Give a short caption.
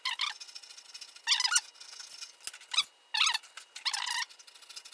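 Fine-toothed hand saw cutting a narrow kerf into a wooden saw handle, with scraping strokes in uneven bursts and a few sharper strokes.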